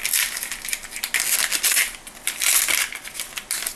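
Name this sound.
card pack wrapper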